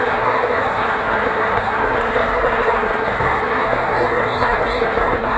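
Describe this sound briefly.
A large concert audience applauding, a dense, steady clapping that fills the pause between sung phrases.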